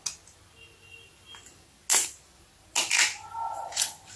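Snap-on plastic lid of a small paint pot popping off with a sharp pop about two seconds in, followed by a few lighter plastic clicks and rustling as the pot is handled.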